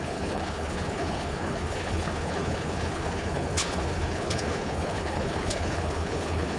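Steady cockpit noise of a Boeing 737 Classic full flight simulator in flight: a constant low engine hum under a broad airflow rush, with a few faint clicks.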